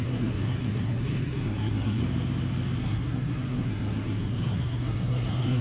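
Mercedes-AMG GT R's twin-turbo V8 idling steadily through an aftermarket Fi exhaust as the car creeps forward at walking pace: a deep, even exhaust note with no revs.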